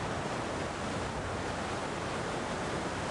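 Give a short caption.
Muddy flash-flood runoff rushing across a highway, a steady loud rush of water, with wind buffeting the microphone.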